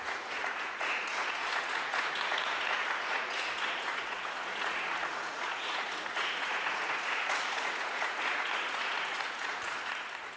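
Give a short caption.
Audience applauding.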